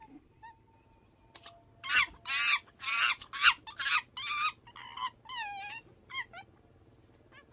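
Macaques screaming during a scuffle: a run of shrill, pitched calls, some of them quavering, starting about two seconds in and dying away near the end.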